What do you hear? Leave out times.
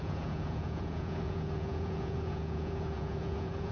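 Cessna 172's piston engine and propeller droning steadily and loudly.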